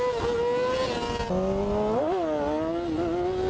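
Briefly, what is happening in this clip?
Sport motorcycle engine heard on board while riding hard.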